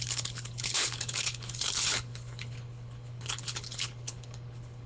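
A 2009 Topps Platinum football card pack's wrapper torn open and crinkled in several bursts over the first two seconds. A few lighter rustles and clicks follow as the cards are handled.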